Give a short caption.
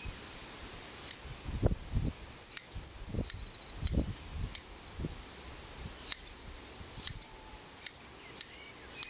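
Small birds chirping and trilling again and again, with scattered clicks of hand blade shears and a few low soft thumps as the sheep is handled.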